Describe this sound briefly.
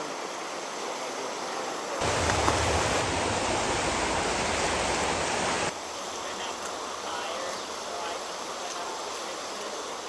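Steady rush of river water flowing below a spillway.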